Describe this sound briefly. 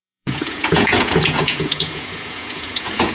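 Hot seed oil frying, a soft hiss with scattered small crackles.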